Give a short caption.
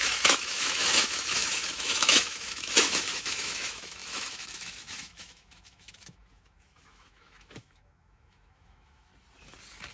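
Clear plastic poly bag crinkling and crackling as it is pulled open and a T-shirt is drawn out.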